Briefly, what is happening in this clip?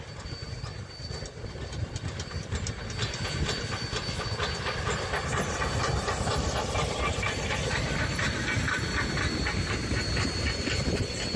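Queensland Rail C17 class 4-8-0 steam locomotive No. 967 hauling a train of carriages past at close range.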